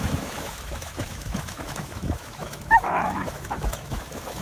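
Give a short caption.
German Shepherds splashing through shallow lake water and swimming.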